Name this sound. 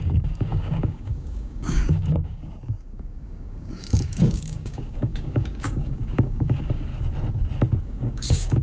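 ratchet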